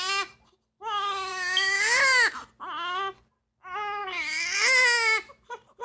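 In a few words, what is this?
baby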